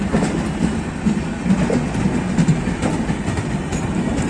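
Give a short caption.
Passenger coaches of the 12307 Howrah–Jodhpur Express rolling past close by: a steady rumble of the running gear, with the wheels clacking over rail joints throughout.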